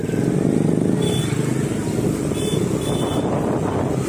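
KTM Duke motorcycle's single-cylinder engine running steadily while riding at low speed, heard from the rider's seat.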